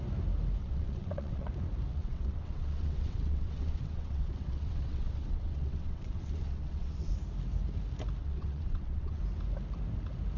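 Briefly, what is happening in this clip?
Car driving on a rain-soaked road, heard from inside the cabin: a steady low rumble of road and tyre noise with rain.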